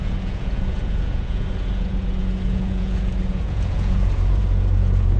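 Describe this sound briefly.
Scania truck's engine and road noise heard from inside the cab while driving: a steady low drone that swells louder a few times.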